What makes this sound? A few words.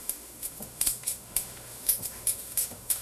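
peeler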